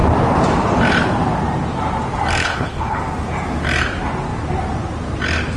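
Toco toucan calling: a series of short, hoarse croaks repeated evenly about every second and a half, five in all.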